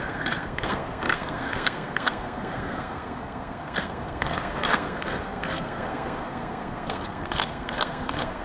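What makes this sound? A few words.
hand tool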